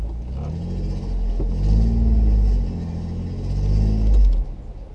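Jeep Wrangler JK's engine under low-speed rock-crawling throttle, revving up and easing back in about four short swells over a steady deep rumble.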